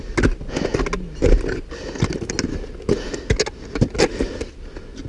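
Irregular clinks and knocks of a climber moving over rock on a rope: metal climbing gear jangling and boots scuffing on stone.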